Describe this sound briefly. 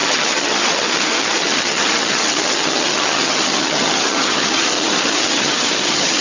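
Indoor fountain's jets and cascading water wall splashing into the pool: a steady, even rush of falling water.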